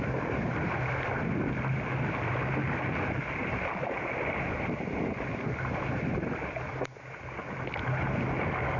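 Wind buffeting the microphone, with water rushing and splashing against the hull of a sit-on-top kayak running through choppy, wind-driven waves. A single sharp tick about seven seconds in.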